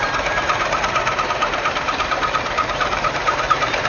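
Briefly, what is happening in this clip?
CC 202 diesel-electric locomotive running as it hauls wagons slowly along the track, its engine giving a steady, even beat.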